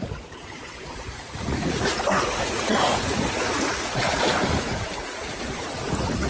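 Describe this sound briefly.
Small waves washing against shoreline rocks, with wind rumbling on the microphone.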